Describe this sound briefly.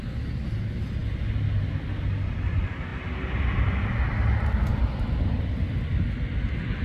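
Urban road traffic: vehicles passing on a street with a steady low engine rumble.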